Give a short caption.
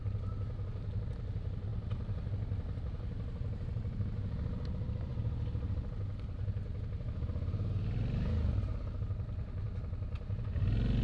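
Suzuki V-Strom's V-twin engine running at low speed off-road.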